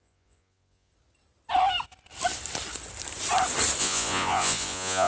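Nearly silent at first; about two seconds in, rabbit-hunting dogs start barking, short barks coming a little under one a second, over a loud steady hiss.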